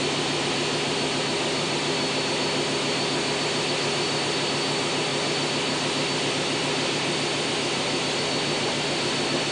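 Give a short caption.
Hastings diesel-electric multiple unit heard from the driving cab, its diesel engine running under power with a steady drone.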